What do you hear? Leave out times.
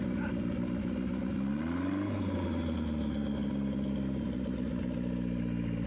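Turbocharged four-cylinder engine of a 1987 Chrysler Conquest running at a steady idle.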